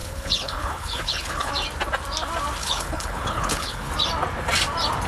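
Hens clucking in short, repeated calls, about two a second, while a digging fork is worked through compost, with a few sharp clicks from the tines.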